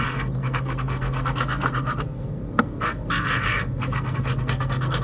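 A coin scraping the scratch-off coating off a lottery ticket in quick, repeated strokes, with a few short pauses between bursts.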